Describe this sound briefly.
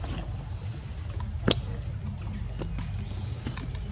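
Steady high-pitched insect chorus, two unbroken tones held throughout.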